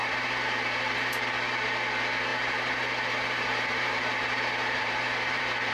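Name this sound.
radio static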